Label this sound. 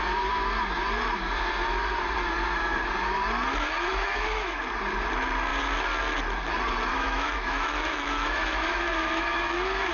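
race car engine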